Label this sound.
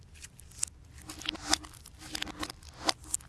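slime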